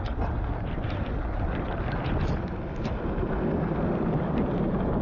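Rain and wind buffeting the microphone, a steady rumbling noise with scattered sharp taps.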